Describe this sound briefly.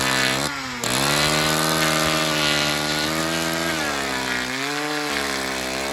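Two-stroke chainsaw running at high speed while cutting into larch wood. The engine pitch sags each time the chain bites in and climbs again as it frees up, many times over, with a few brief breaks.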